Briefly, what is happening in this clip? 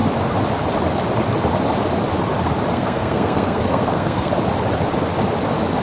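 Steady rush of a gently falling waterfall and its clear stream. A high trilling comes and goes in short spells above the water.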